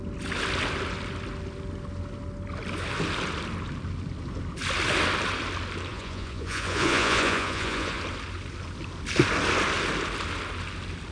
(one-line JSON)
{"title": "Staten Island", "date": "2012-01-09 16:37:00", "description": "waves and boats. parabolic microphone", "latitude": "40.64", "longitude": "-74.17", "altitude": "2", "timezone": "America/New_York"}